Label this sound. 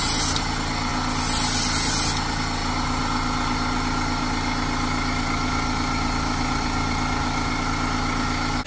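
airbrush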